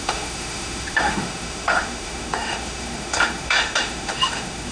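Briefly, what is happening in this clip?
Ground turkey and sliced bell peppers sizzling in a frying pan while being stirred, with a utensil scraping and knocking against the pan in irregular clicks.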